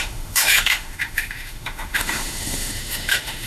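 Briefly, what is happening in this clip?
Light metallic clinks and scrapes as the crankshaft timing sprocket is worked onto the crank nose of a 4G63 engine.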